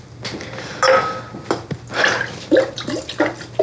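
A glass clinks about a second in, then liquid is poured from a bottle into glasses in several short spurts.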